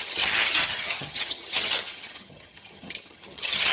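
Gift wrapping paper being torn off a box and crinkled by hand, in bursts: a run of tearing in the first second or so, a quieter spell, then more tearing near the end.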